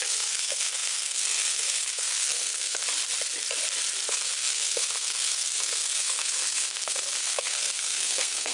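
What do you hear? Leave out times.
Chopped vegetables (carrots, beans, capsicum and onion) sizzling in hot oil in a kadai, stirred with a wooden spatula that clicks and scrapes against the pan.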